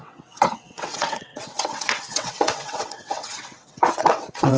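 Small objects clicking and knocking against each other as they are handled and rummaged through in a box, with some rustling. A low, steady held note begins near the end.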